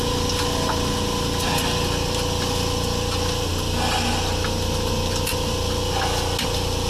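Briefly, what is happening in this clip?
A steady low hum in the cabin of the crashed rally car, with a few sharp clicks.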